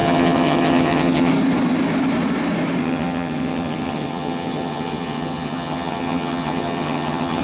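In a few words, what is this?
train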